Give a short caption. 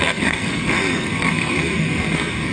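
A large pack of motocross dirt bikes running together, many engines revving and idling at once in overlapping rising and falling pitches as they roll along slowly, with the camera bike's own engine close by.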